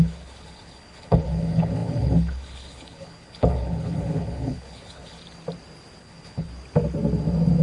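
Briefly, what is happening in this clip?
Paddle strokes in a small boat.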